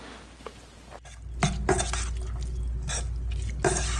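Hands stirring flaked cooked fish in a stainless-steel bowl: soft crunching with a few light clicks and knocks against the bowl, starting about one and a half seconds in, the sharpest one shortly before the end.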